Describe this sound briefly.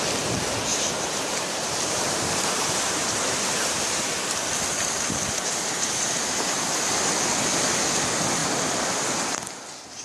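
Ocean surf breaking and washing up a sandy beach, a steady rush of waves.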